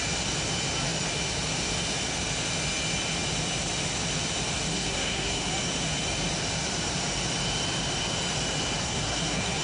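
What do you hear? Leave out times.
F/A-18 Hornet jet engines running steadily on the ramp, a loud constant high-pitched whine over a low rumble.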